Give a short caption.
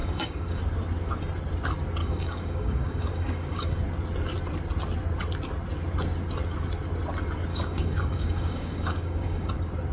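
Close-up wet chewing and mouth sounds of someone eating soft rice and curried vegetables by hand: many small smacks and clicks over a steady low hum.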